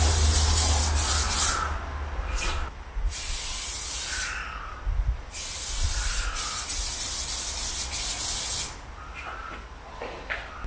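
Aerosol spray paint can spraying red fill: three long hisses with short quick bursts between them and a few short ones near the end.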